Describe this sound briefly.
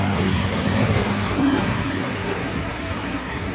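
Road traffic passing close by on an avenue: vehicle engines rising and falling as they go past.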